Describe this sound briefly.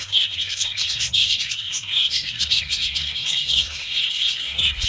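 Budgerigars chirping and chattering continuously in dense, rapid, overlapping warbles, over a steady low hum.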